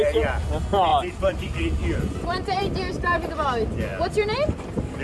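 Small boat's outboard motor running steadily at low speed, a constant low hum, with voices and laughter over it and some wind on the microphone.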